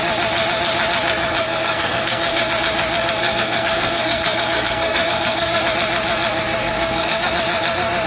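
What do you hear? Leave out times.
Electric arc welding: a steady, unbroken crackle as a continuous bead is run around a steel post, with a steady wavering tone underneath.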